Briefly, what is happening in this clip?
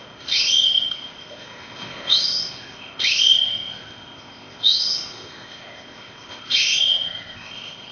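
Goldfinch hybrid (mule) calling from its cage.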